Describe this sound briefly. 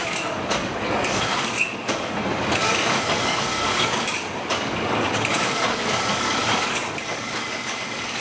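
Food-factory production line running: conveyor belts carrying rice-burger patties make a steady, loud mechanical clatter and whir.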